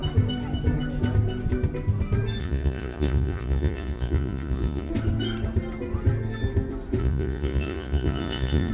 London Borough of Haringey, Greater London, UK - Fragment of Steel Band ant Highgate Wood Open Day
Recorded with Roland CS-10EM into Zoom H4N - Rosie sharing a home made jostaberry pastel with me whilst the steel band plays at Highgate Wood open day